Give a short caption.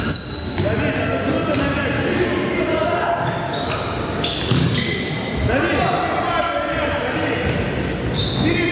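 Children's futsal match in a large gym hall: players and onlookers calling out and shouting throughout, with repeated knocks of the ball being kicked and bouncing on the wooden floor.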